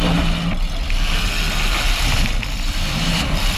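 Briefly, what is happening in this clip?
A demolition derby car's engine is heard from inside its stripped cabin, revving up and down repeatedly as it drives.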